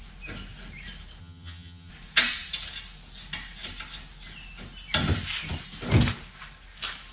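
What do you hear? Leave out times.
Scattered clinks and knocks of metal radiator frame side pieces being handled and fitted to a truck radiator.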